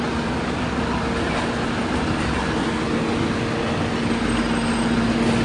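Steady city street noise with a constant low hum, like engines and traffic running on. A brief sharp bump right at the end.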